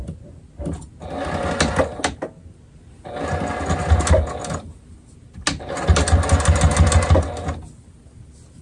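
Juki electric sewing machine stitching a seam through shirt fabric in three short runs, the last the longest, with brief stops between.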